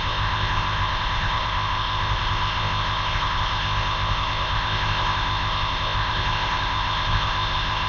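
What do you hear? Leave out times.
Steady electrical or mechanical hum with hiss, unchanging throughout, holding a fixed set of tones from low to high.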